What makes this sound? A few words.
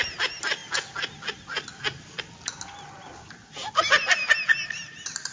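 laughter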